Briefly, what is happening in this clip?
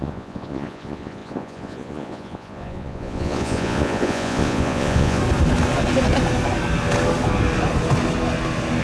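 Wind on the microphone over river ambience.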